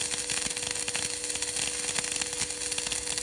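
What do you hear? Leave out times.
Electric arc welding on steel channel.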